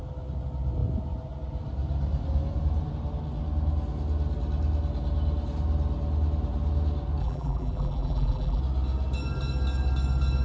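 A pair of EMD SW8 diesel switcher locomotives, each with a two-stroke V8 567 engine, approaching with a short freight. The deep engine rumble grows steadily louder, and a steady high chord-like tone joins near the end.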